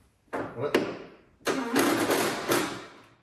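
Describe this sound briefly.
Cordless drill driving a socket in several short bursts on the VW T5 tailgate's bolts.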